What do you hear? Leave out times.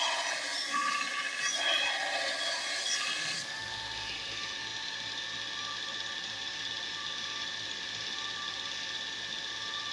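A metal strip is ground against the abrasive belt of a VFD-driven 2x36 belt grinder, giving a loud hiss of grinding.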